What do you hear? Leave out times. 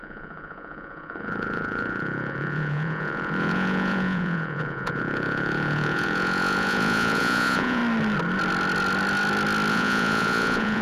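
Rieju Marathon Pro supermoto's single-cylinder engine, heard from on the bike.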